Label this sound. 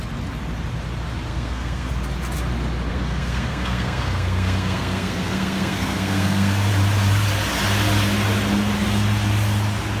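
road traffic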